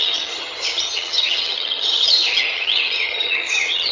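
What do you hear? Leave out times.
Many small birds chirping and twittering at once in a dense, continuous chorus that swells and eases a few times, over a faint steady background hum.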